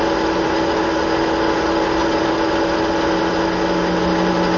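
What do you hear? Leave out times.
Metal lathe running at a steady speed with a constant hum and whine, while a boring bar cuts the bolt-nose recess in the threaded tenon of a Remington 700 barrel.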